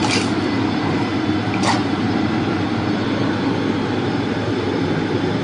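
Steady room noise with two brief sharp rustles or clicks, about half a second in and again about one and a half seconds in.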